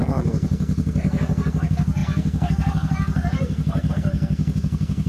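Yamaha R3's parallel-twin engine idling steadily, with a rapid, even exhaust pulse and no revving.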